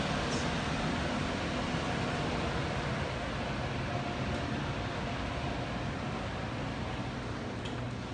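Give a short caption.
Blower door fan running steadily, pulling air out through the door frame to put the house under negative pressure: a low hum under a rush of air, growing gradually fainter.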